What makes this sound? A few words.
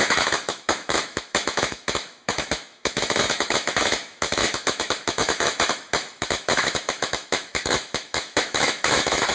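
firecrackers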